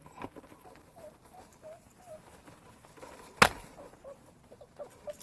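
Puppies' paws pattering and scrabbling across pads on the floor, with a few short high whimpers about one and a half seconds in. A sharp knock about three and a half seconds in is the loudest sound.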